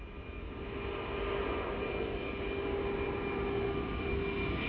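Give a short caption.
Airbus A380's four Rolls-Royce Trent 900 turbofans at takeoff thrust as the airliner climbs toward and passes overhead.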